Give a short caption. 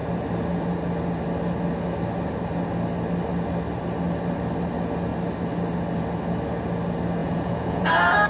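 Steady low machine hum with a constant tone and hiss.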